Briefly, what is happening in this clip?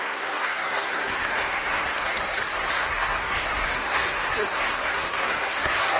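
Audience applauding steadily: dense, continuous clapping from a full hall.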